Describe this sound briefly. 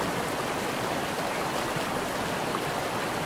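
Waterfall, its water rushing in a steady, unbroken hiss.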